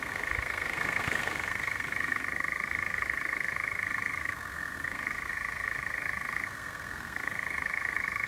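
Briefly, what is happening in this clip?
European nightjar churring.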